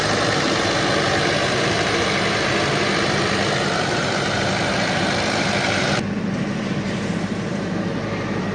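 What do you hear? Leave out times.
Diesel engine of a 40 kVA Ashok Leyland silent generator set running steadily with an even hum.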